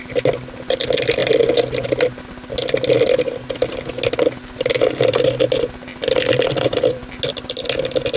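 A hand screwdriver backing out the front screws of a plastic-bodied LED PAR light: short spells of scraping and squeaking, about one a second, with small clicks in between.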